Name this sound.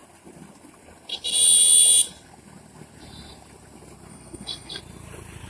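vehicle horn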